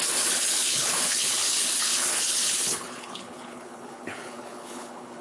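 Bathroom sink tap running, water splashing into the basin, then shut off abruptly about two and a half seconds in.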